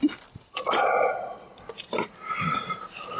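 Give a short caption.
Knocks and clinks from a wooden ladder being climbed with tools in hand.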